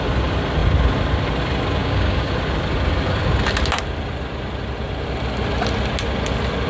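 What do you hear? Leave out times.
Car tyre rolling slowly over plastic toys, cracking and crunching them, over the steady low rumble of the car's engine.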